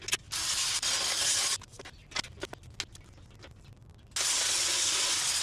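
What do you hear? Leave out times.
Wire cup brush spun by a cordless drill, scouring old paint off a street light's metal housing.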